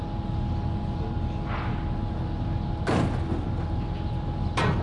Nablus, Palestine, waste dump, man collecting scap metal